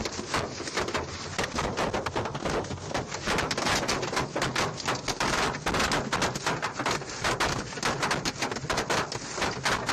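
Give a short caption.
Hailstones hammering on a car's roof and windscreen, heard from inside the cabin: a loud, dense, unbroken clatter of hard impacts. The hail is heavy enough to batter and damage the car.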